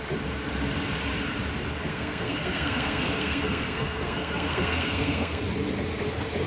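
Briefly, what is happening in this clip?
Metro Trains Melbourne High Capacity Metro Train moving past along the platform: the electric traction motors hum with steady tones over the rumble and clatter of its wheels on the rails. It grows louder for most of the time.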